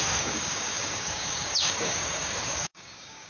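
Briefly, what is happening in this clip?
Outdoor garden ambience: a steady high-pitched insect drone with two short falling bird calls.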